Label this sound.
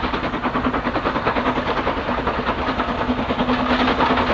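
steam train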